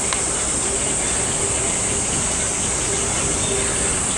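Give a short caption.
Steady, high-pitched drone of insects.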